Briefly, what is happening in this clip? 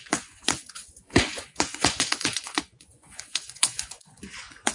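Small twig campfire crackling.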